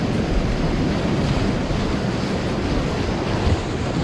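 Whitewater rapids rushing: a steady, loud noise of fast river water that cuts off suddenly near the end.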